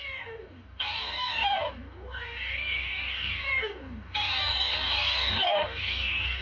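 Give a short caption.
Tabby cat yowling angrily at a talking-hamster toy: a run of long, drawn-out cries, each rising and falling in pitch, a cat growing more agitated. A steady low hum runs underneath.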